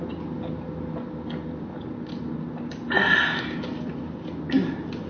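Drinking water from a plastic bottle close to the microphone: quiet swallows and small wet ticks, then a short louder burst of noise about two and a half seconds in as the drinking stops. The bottle cap is screwed back on near the end.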